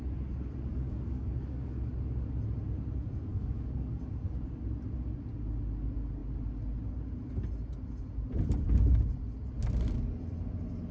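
Steady low engine and road rumble of a pickup truck hauling a car trailer, heard while driving, with two brief louder noises about eight and nine and a half seconds in.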